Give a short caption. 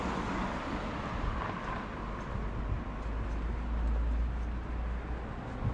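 Street traffic: cars passing on a city street over a steady low rumble.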